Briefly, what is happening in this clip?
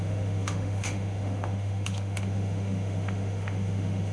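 A steady low electrical hum, like a running appliance motor.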